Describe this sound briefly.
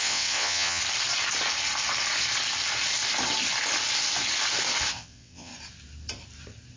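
Curry leaves, mustard seeds, dals and a dried red chili sizzling in hot oil in a steel kadai: the tempering for upma.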